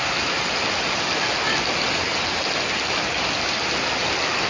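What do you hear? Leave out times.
Very heavy rain falling on clay-tiled roofs and a wet yard, a dense steady hiss with faint scattered drop taps, and water streaming off the roof eaves.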